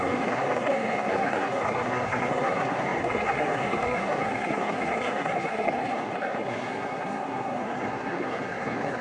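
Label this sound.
milling machine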